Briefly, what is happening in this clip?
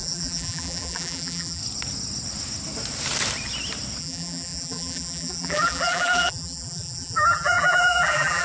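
Rooster crowing.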